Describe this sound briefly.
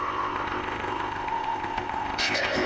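Tractor diesel engine running steadily with an even low pulse, under a thin tone that slowly falls in pitch.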